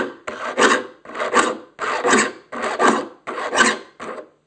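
Saw file rasping through the teeth of a crosscut handsaw, filing each tooth to a crosscut bevel. Even, regular strokes, about one every three-quarters of a second, each a short scratchy rasp.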